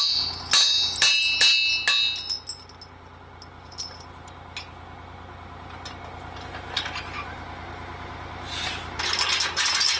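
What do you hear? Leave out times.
An engine runs steadily.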